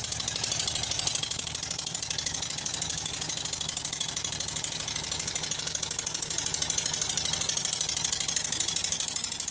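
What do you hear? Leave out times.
Petter-type single-cylinder diesel engine running at steady speed, belt-driving an atta chakki flour mill: a fast, even thudding from the engine under a steady high hiss from the mill.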